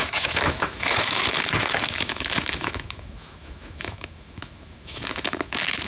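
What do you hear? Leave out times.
A clear zip-lock plastic bag holding a cable, along with paper and cardboard packaging, crinkling and rustling as it is handled, in irregular bursts with a couple of short pauses.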